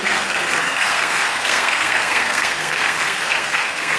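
Theatre audience applauding at the end of a scene: many hands clapping together, steady, easing off slightly near the end.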